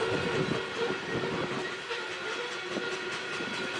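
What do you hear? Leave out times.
Freight train of coal cars rolling past, wheels clattering and knocking over the rail joints. A steady ringing tone runs through the clatter.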